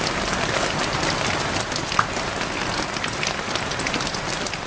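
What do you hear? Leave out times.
Steady rain.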